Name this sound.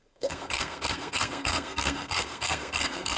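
hand saw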